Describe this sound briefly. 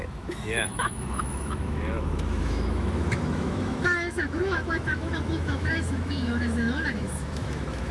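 A tour vehicle's engine running with a low rumble, under wind buffeting the microphone, with indistinct voices of people around.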